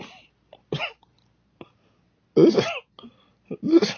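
A person clearing their throat in two short bursts within the first second, then a brief laugh about two and a half seconds in.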